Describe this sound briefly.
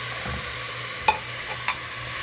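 Raw chicken breast dropped into hot clarified butter in an aluminium pressure-cooker pot.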